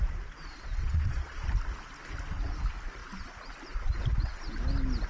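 Mountain river water rushing steadily, with uneven low rumbles. A run of quick high bird chirps comes in the second half.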